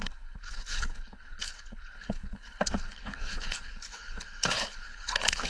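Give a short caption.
Wind buffeting the microphone with a steady low rumble, over irregular crackling and scraping of dry palm-trunk husk and fronds as a climber works his way around the trunk.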